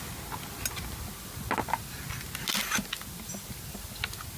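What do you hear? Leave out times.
Scattered metallic clicks and clinks of hand tools and small parts being handled while an alternator is taken apart: a ratchet and socket set down, small nuts and washers, and a screwdriver against the alternator's rear cover.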